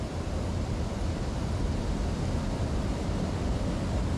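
Steady rush of water flowing along a small irrigation ditch.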